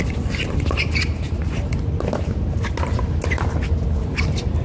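Pickleball rally: paddles hitting the hard plastic ball back and forth, a string of sharp pops, about eight of them at irregular intervals.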